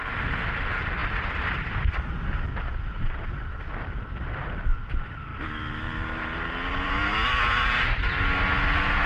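Car engine accelerating: its note climbs, drops for a moment about seven and a half seconds in as the gear changes, then climbs again, growing louder. Before that there is a steady rush of road and wind noise with a few sharp knocks.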